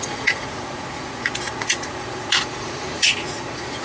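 About half a dozen sharp clicks and taps, spaced irregularly, as a television focus coil is worked and pried by hand inside its metal housing.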